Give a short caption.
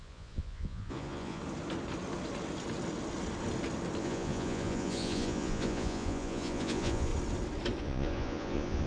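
Solar-powered electric miniature railway locomotive running along the track with its passenger wagons, a steady running noise with the wheels clicking over the rail joints.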